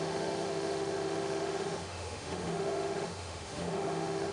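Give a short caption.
Tatra 6x6 trial truck's diesel engine working hard at high revs under load.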